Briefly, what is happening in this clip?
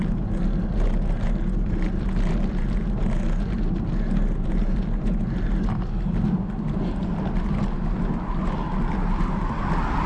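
Steady low rumble of wind and road noise while riding a bicycle up a road climb.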